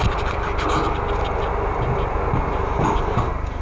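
Scratching and rubbing handling noise from something brushing over the recording device's microphone, with scattered faint clicks over a steady low hum.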